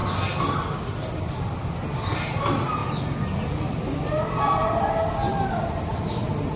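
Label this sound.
insects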